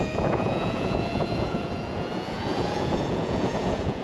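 LiveWire electric motorcycle under way, its motor giving a thin high whine that climbs slowly in pitch as it gathers speed, over heavy wind rush on the microphone.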